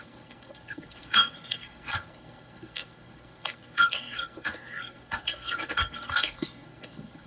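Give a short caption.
A metal spoon clinking and scraping against a plate in irregular sharp taps.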